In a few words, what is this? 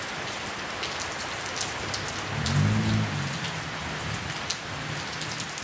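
rain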